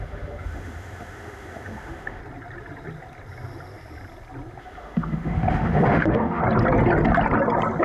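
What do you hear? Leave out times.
A scuba diver breathing through a regulator underwater.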